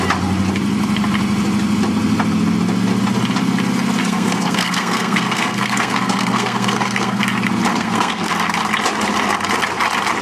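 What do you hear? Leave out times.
Three-axle dump truck's engine running while the bed is raised.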